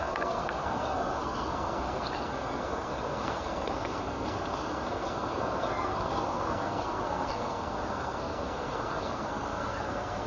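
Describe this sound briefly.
A steady chorus of waterbirds calling across open water, ducks and black swans among them.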